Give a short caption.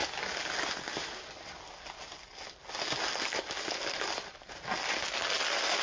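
Plastic bubble wrap being crinkled and pulled off a glass jar by hand, crackling in bursts with sharp pops of bubbles bursting.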